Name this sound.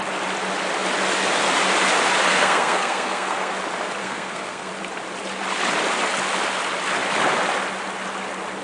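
sea waves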